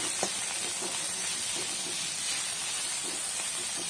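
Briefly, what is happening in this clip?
Mixed vegetables sizzling in hot fat in a kadai as they are stir-fried with a steel spatula: a steady hiss, with a few faint clicks of the spatula against the pan.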